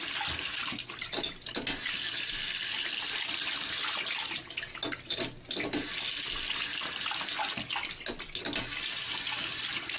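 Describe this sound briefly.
Bathroom sink faucet running in a steady stream, with a few short dips.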